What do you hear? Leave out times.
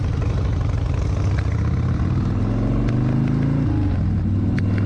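Harley-Davidson Dyna Street Bob's V-twin engine running under way.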